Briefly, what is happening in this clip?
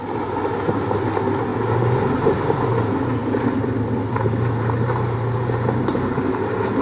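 Toyota Land Cruiser 80 Series engine running steadily under load as it crawls up a steep, slick clay hill, its low drone swelling and easing a little.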